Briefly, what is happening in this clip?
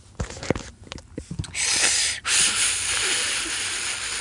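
A few light knocks from toy figures being handled.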